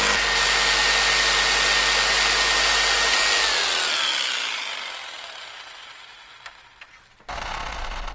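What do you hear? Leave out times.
Handheld rotary tool cutting into the plastic of a pickup grille's camera mount, its motor holding a steady high whine.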